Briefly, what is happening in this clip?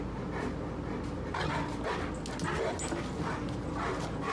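A large dog panting, with irregular short knocks and scuffs as it moves about.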